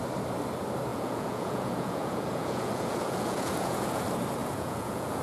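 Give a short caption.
Sea water washing steadily against a concrete breakwater, a continuous rush of water with a faint steady low hum beneath it.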